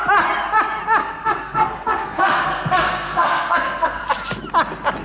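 Laughter: a long run of short, pitched laughing bursts, several a second, softening near the end.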